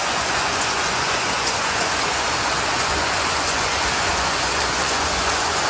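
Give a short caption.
Heavy rain falling steadily: an even, unbroken hiss of rain on the ground, grass and surfaces.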